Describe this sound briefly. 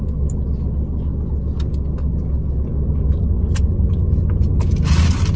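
Steady low hum inside a car.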